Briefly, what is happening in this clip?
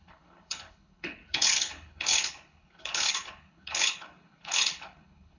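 Ratcheting wrench tightening nylon lock nuts on the mounting bolts.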